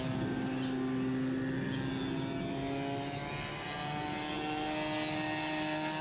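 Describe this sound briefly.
DLE-20 single-cylinder two-stroke gasoline engine of a quarter-scale RC Yak 54 in flight. The engine note wavers up and down in pitch and loudness as the plane manoeuvres.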